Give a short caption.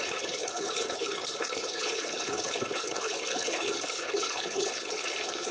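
Water running steadily from a bathroom tap.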